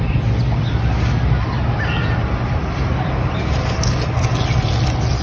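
Outdoor background noise: a steady low rumble with a few faint bird chirps about one and a half seconds in.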